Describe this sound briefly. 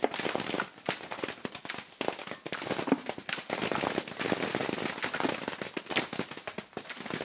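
Cherry plums falling onto plastic sheeting as the tree is shaken.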